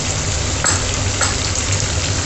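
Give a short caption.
Chicken pieces sizzling steadily in hot oil in a kadai, a cup of yogurt freshly poured over them.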